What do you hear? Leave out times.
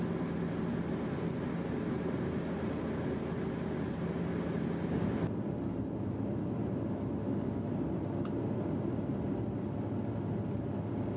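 Cabin drone of a Bombardier Q400's turboprop engines and propellers, a steady loud hum.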